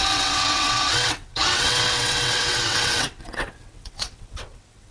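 Cordless drill driving a screw through a metal blind bracket into wooden window molding: two runs of steady motor whine with a short pause between, stopping about three seconds in. A few light clicks follow.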